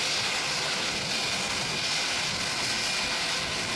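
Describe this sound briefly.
Airbus A320's jet engines running at low taxi thrust: a steady rumble and hiss with a faint high whine.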